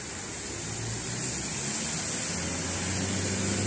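Cars driving through a flooded street, their tyres swishing and splashing through deep standing water over a constant rushing hiss. A vehicle's low engine hum comes in about a second in and grows louder as it approaches.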